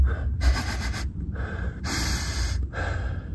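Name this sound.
sniffing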